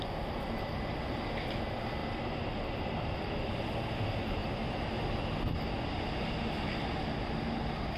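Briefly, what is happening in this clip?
Steady city street noise, a low rumble of traffic, with three brief thumps.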